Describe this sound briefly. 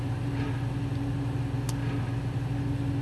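Steady low mechanical hum of a motor or appliance.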